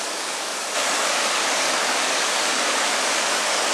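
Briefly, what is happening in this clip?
Waterfall pouring into a rock pool.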